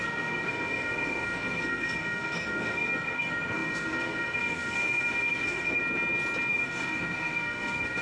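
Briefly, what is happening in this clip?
Railroad tank cars of a freight oil train rolling past, a steady rumble and clatter of wheels on the rails. Several steady high-pitched ringing tones run over it throughout.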